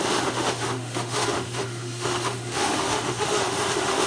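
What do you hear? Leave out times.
Electric banknote counter running as it feeds a stack of one-dollar bills.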